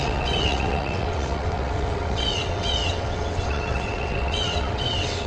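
A bird calling: pairs of short falling chirps, three times about two seconds apart, over a steady low rumble.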